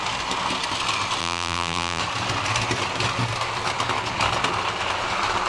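Battery-powered toy BNSF train running on plastic track: a steady small-motor whir with many small clicks from the wheels and track.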